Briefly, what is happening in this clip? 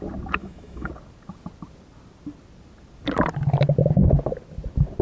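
Bathwater sloshing and splashing in a filled tub as a person moves about in a soaked fake fur coat.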